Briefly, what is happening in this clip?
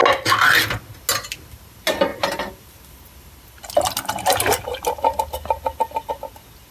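Clinks and knocks of a metal can and a stainless-steel saucepan, with short splashes of liquid as canned black beans and their liquid go into the pot.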